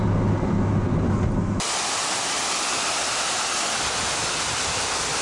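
A low rumbling noise for about two seconds, then a sudden cut to a steady, even hiss that stops abruptly near the end.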